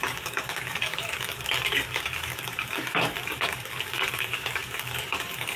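Irregular light clicks and knocks, with one louder knock about three seconds in, as sauce bottles are handled, shaken and tapped over an aluminium pot of chicken fried rice.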